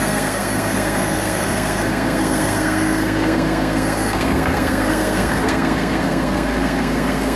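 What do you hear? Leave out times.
Mini excavator's diesel engine running steadily while the boom and bucket dig, heard from the operator's cab.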